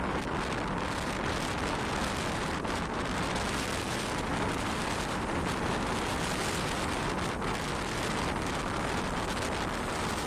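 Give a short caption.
Strong wind buffeting the microphone, with storm waves breaking against a seawall and washing over the embankment. Steady, loud noise without let-up.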